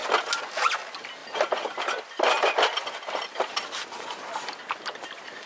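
Wooden galley box being handled and set down onto a second wooden box: scattered knocks, scrapes and rustling, with louder clusters near the start and about two seconds in.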